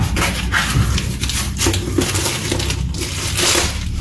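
Small cardboard box being torn open and unfolded, in a string of irregular rustles, crackles and tears, with a plastic bag crinkling near the end.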